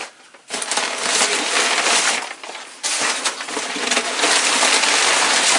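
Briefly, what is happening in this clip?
Crumpled kraft packing paper rustling and crinkling as hands rummage through it and pull it out of a cardboard box.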